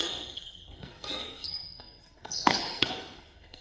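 Badminton doubles rally: rackets striking the shuttlecock about once a second, the sharpest hit a little past halfway, with sneakers squeaking on the court floor between shots. The hits echo in the large hall.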